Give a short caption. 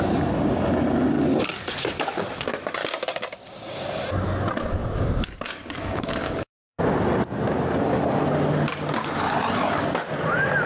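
Skateboard wheels rolling on concrete.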